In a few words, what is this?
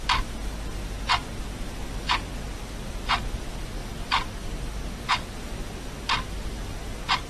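clock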